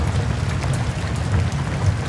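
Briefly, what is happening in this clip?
Steady summer rain.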